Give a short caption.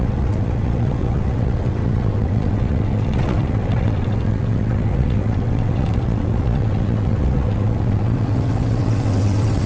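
Old rat rod truck's engine running loudly while driving, heard inside the cab with road and wind noise.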